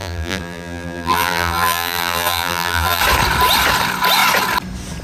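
Hosim HyperGo H16P RC car's electric motor and metal-geared drivetrain whirring under throttle in several rising pulses, with a steady whine. It starts about a second in and stops about a second before the end.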